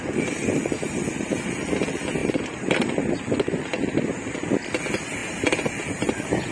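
Wind buffeting the microphone while riding, a steady rough rush with irregular gusts.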